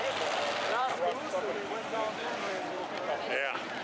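Field of dirt-track Modified race cars running slowly around the track under caution, their engines a steady background drone. People are talking over it throughout, with a short "yeah" near the end.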